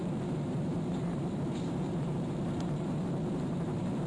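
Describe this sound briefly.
Steady cabin noise inside a Boeing 777-300ER on its descent: the drone of its GE90 jet engines mixed with rushing airflow, heard at a window seat over the wing. The noise is loud and even, with no change in pitch.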